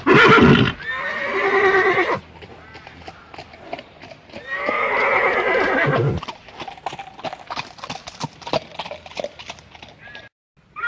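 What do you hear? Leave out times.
Horse whinnying and neighing.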